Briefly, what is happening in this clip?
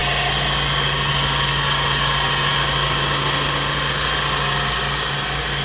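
Angle grinder with an abrasive cut-off disc cutting through a steel circular saw blade.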